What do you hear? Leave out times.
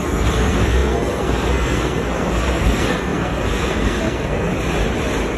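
Wind buffeting a phone's microphone while walking: a steady low rumble with hiss over it.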